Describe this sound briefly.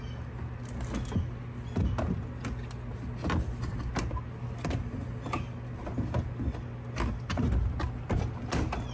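Hands working plastic push pins and a plastic coolant reservoir loose from an ATV's plastic shroud: irregular clicks, knocks and scrapes of plastic on plastic, with a steady low hum behind.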